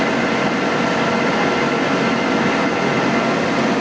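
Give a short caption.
Steady mechanical drone with a faint, constant hum from idling emergency vehicles.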